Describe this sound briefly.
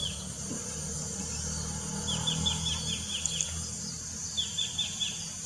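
Collared kingfisher calling.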